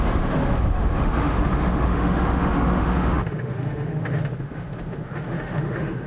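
Steady road and wind rumble from a moving vehicle. About three seconds in it cuts off suddenly to a quieter outdoor background with a few faint clicks.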